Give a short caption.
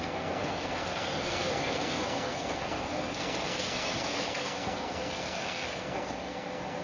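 Cat 336 Next Generation hydraulic excavator at work on demolition: the machine runs steadily with a constant whine.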